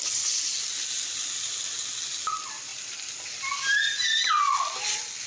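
Small fish and shrimp sizzling in hot oil and spice paste in a wok, a steady hiss as they are stirred. In the second half, high-pitched sliding squeals of a child's voice rise and fall over the frying and are louder than it.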